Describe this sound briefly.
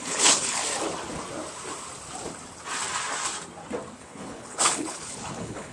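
Sea water splashing and sloshing against a boat's hull.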